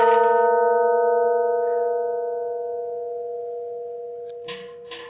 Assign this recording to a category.
Sound effects > Objects / House appliances